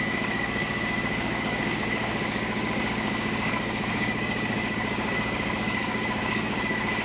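Band sawmill running steadily: an even mechanical drone with a fast regular pulse and a steady high whine.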